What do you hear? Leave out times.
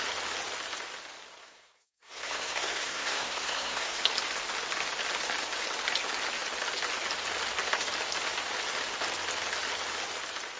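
Rain recording.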